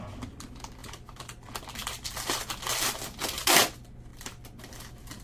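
Foil wrapper of a trading-card pack crinkling as it is torn open by hand, the crackle building and peaking in one loud rip a little after three seconds in.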